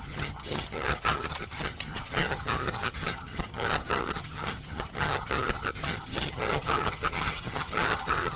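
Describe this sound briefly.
Hard, rhythmic panting with quick running footfalls: a runner and his harnessed dog running at race pace in canicross.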